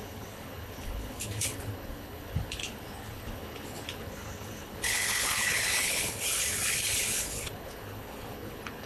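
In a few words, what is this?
cordless drill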